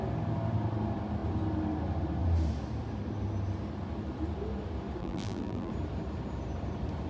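Interior noise of a New Flyer Xcelsior XD40 diesel bus under way, its Cummins L9 engine and Allison B400R transmission running steadily. Two short hisses come about two and five seconds in.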